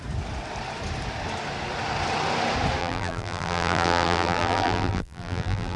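Wind buffeting a camcorder microphone, a rushing noise that swells to its loudest about three and a half seconds in and drops out for a moment about a second later.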